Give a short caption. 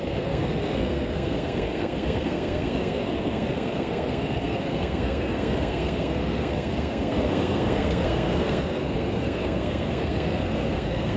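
KTM Duke 390 single-cylinder motorcycle ridden at a steady road speed, heard mostly as loud, steady wind rush on the action camera's microphone, with the engine and tyres beneath it.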